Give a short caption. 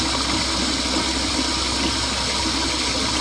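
Steady rushing hiss like running water, over a low hum, from a vacuum-boiling setup: a flask of water at reduced pressure, about 20 mmHg, boiling at room temperature.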